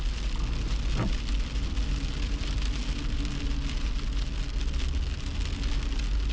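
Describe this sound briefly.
Heavy rain falling on a car's windshield and roof, heard inside the cabin while driving, over a steady low road and engine rumble.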